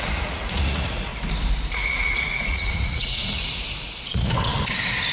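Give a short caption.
Doubles badminton rally: repeated sharp racket hits on the shuttlecock and players' footwork on the court, with short high squeaks, echoing in a large hall.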